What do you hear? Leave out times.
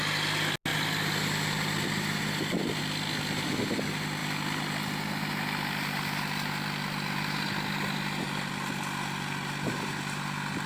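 Tractor diesel engine running steadily under load as its cage wheels churn through a flooded paddy field, puddling the mud, with a few scattered knocks.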